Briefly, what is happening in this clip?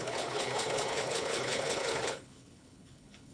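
Singer Heavy Duty sewing machine stitching a test seam through dense 400D pack cloth.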